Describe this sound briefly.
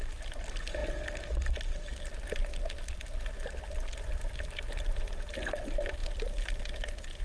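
Water heard with the camera submerged: muffled sloshing and gurgling over a steady low rumble.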